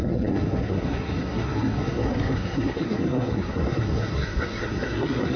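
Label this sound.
passenger train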